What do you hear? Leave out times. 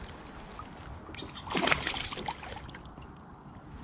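Hooked largemouth bass thrashing and splashing at the water's surface.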